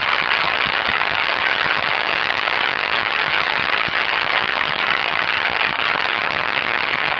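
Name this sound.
audience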